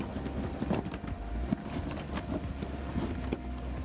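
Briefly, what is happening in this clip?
Jeep engine running low and steady as the vehicle crawls over loose rock, with stones crunching and clicking irregularly under the tyres.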